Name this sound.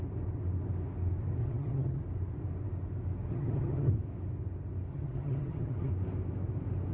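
car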